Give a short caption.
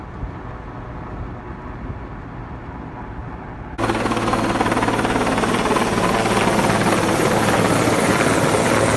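Road noise from a moving vehicle builds slowly.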